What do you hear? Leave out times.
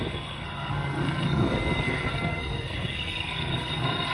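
Many motorcycle engines running together at road speed, with wind and road noise from riding along with them.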